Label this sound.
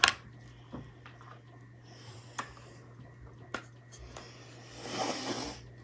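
breathing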